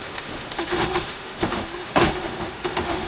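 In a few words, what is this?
cooking pot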